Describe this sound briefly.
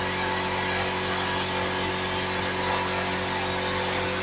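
Steady machine hum: a motor or fan running without change, several steady tones over a whirring background.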